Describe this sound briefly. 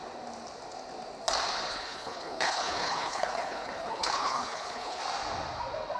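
Roller hockey play: three sharp clacks of stick on ball, echoing in a large sports hall.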